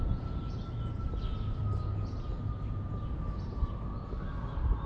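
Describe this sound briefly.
A distant siren wailing, its pitch rising and falling slowly, over low city street rumble, with small birds chirping throughout.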